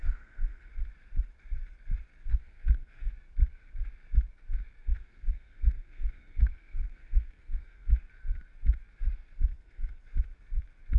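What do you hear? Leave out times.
Running footfalls jolting a hand-held camera.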